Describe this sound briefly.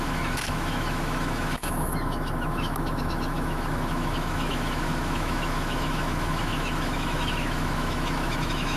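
Steady low hum and hiss with a few faint, isolated clicks.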